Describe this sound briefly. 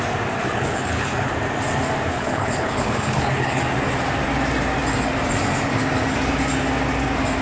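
Cabin noise of a moving Scania K320UB bus.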